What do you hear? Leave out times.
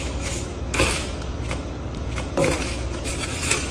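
Polymer banknotes rustling and crinkling as a small child handles them, with scattered light clicks and a few sharper knocks from a woven plastic basket and its lid.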